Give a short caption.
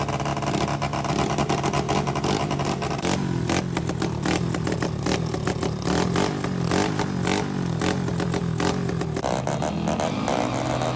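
Motorcycle engines revving hard with rapid backfire pops and crackles from the exhaust.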